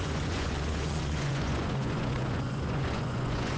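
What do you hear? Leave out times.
Yuneec Q500 quadcopter's electric motors and propellers in flight, heard close up as a loud, steady hum with wind rushing over the microphone.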